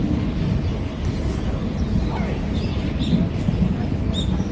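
Short, high bird chirps now and then, over a steady low background rumble of outdoor ambience.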